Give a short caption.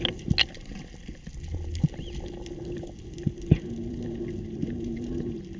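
Underwater sound picked up by a freediver's camera: scattered sharp clicks over a faint steady low hum.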